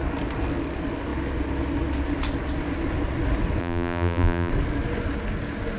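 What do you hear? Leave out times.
Electric mountain bike rolling along: a steady low rumble of riding noise with scattered light ticks and clicks.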